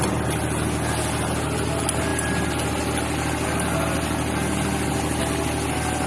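Steady low hum of an engine idling, unchanging throughout.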